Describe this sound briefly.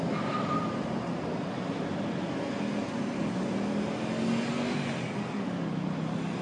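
Electric light-rail tram running: the rolling noise and low motor hum of a Metrovalencia tram.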